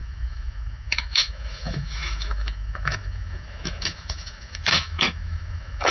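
A wooden spoon and a wooden stick clicking and knocking against a wooden board as they are handled and lifted away: one sharp knock about a second in, then three close together near the end, the first of them the loudest.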